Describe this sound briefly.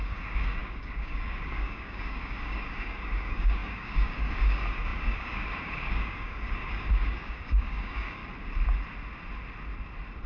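Wind rushing over a helmet-mounted action camera on a fast downhill mountain-bike run, with low thumps and jolts from the bike riding over the rough street.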